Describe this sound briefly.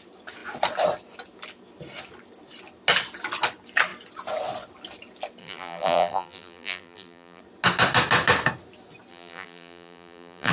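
A spoon stirring thick, creamy pasta shells and vegetables in a saucepan: scattered wet, squelching stirs.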